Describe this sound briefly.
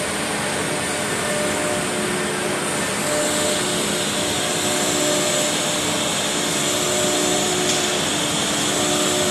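Four-spindle CNC wood router running over a steady rushing noise, with short stretches of hum that keep starting and stopping.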